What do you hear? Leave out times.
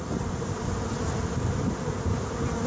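Honeybees buzzing in a steady hum over an open hive as its wooden frames are worked apart.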